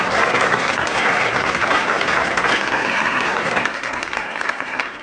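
Audience applauding, many hands clapping in a dense, steady patter that thins slightly near the end.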